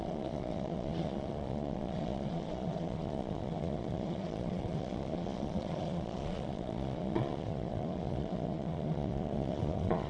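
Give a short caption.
Shrimp and noodles sizzling on an electric flat-top griddle while they are tossed with metal tongs and a wooden spatula, with a few sharp clicks of the tongs against the plate.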